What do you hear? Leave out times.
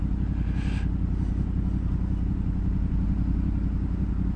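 Honda VFR's V4 motorcycle engine running steadily, a low engine note at an even level.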